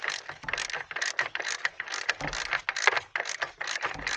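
Socket ratchet with a 13 mm deep-well socket clicking rapidly in quick uneven runs as it backs off a master cylinder mounting nut that has just broken loose.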